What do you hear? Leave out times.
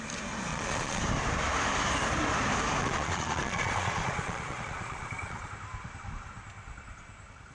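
NSW TrainLink Xplorer diesel multiple unit approaching and running through the station without stopping.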